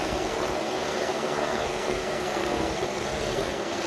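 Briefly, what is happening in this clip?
Motorcycles racing round the vertical wooden wall of a well-of-death, their engines held at steady high revs.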